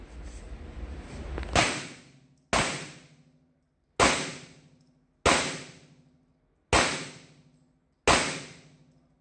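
Six shots from a Glock 17L 9mm pistol, fired one at a time about one to one and a half seconds apart, starting about one and a half seconds in, each echoing briefly in an indoor range.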